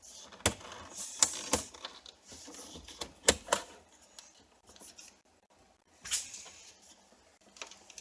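Sharp clicks and knocks of hard plastic car interior trim and wiring being handled, with quieter rustling between; the loudest knock comes about three seconds in.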